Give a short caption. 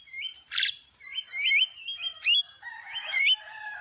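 Javan myna (jalak kebo) calling without pause.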